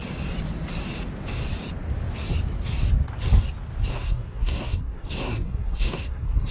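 Aerosol can of automotive primer spraying in short bursts, about two a second, as the nozzle is pressed and released in quick passes. Wind rumbles on the microphone underneath.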